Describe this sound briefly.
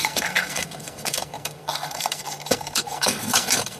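Aluminium extrusion rails clinking and knocking as they are handled and fitted into a metal frame, with stretches of scraping as a large MDF wasteboard is slid and set down onto them.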